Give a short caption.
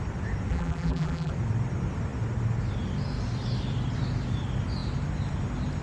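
Steady low rumble of city traffic.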